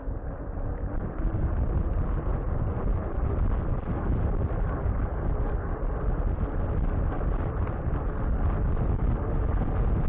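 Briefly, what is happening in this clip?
Wind buffeting the microphone of a camera riding on a moving bicycle, mixed with tyre noise from the track.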